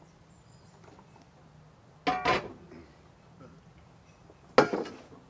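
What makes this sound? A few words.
cookware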